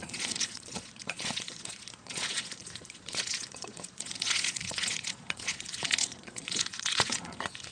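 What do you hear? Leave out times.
Wooden chopsticks stirring hot instant ramen noodles in a small ceramic bowl to melt cheese through them: a continuous wet, sticky squelching of noodles with many small clicks.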